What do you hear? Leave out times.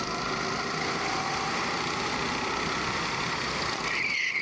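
Rental kart's Honda 270cc four-stroke engine running at speed with wind noise.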